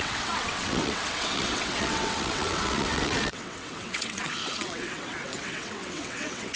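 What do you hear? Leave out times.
Indistinct voices of people close by, mixed with wind buffeting the microphone.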